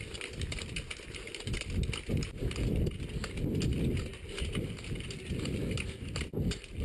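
Footfalls and ski-pole tips striking a gravel path in a quick rhythm as runners bound uphill with poles in moose-hoof (elghufs) training, heard close from a camera carried by one of them, with a low rumble from its movement.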